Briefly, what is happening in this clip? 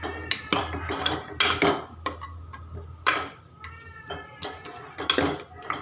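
Steel spoon stirring mutton trotters and onions in a pressure cooker pot, knocking and scraping against the metal at an irregular pace, with a light sizzle of the sauté underneath.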